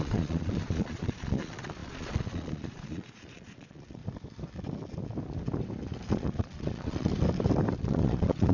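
Dog sled running over packed snow: runners hissing and scraping with an uneven crunching texture, and wind buffeting the microphone. It goes quieter for a moment about three seconds in, then builds back up.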